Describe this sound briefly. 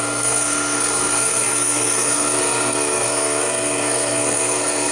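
Taig lathe's spindle motor running under load while the tool takes a light cut, 1/100 inch per pass, into the chuck's jaws, with the CNC cross slide feeding slowly. A steady hum with several whining tones, and a high hiss from the cut that swells and fades.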